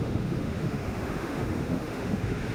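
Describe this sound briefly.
Small surf breaking and foamy wash running over a flat sandy beach, heard from the water's edge, with wind rumbling on the microphone.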